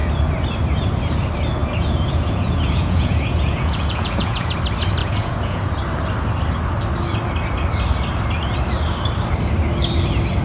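Small songbirds chirping in the background, with two fast runs of short high notes about three and a half and eight and a half seconds in, over a steady low outdoor rumble.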